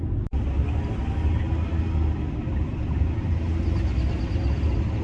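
Steady low outdoor rumble, like distant traffic or wind on the microphone, cutting out for an instant under half a second in.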